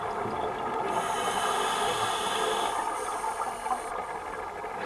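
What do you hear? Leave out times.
Underwater ambience recorded by a camera moving over the sandy seabed: a steady hiss and hum.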